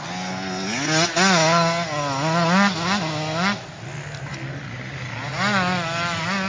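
Enduro motorcycle engine revving hard, its pitch swinging up and down with throttle and gear changes. It is loudest in the first half, drops briefly, then rises again near the end.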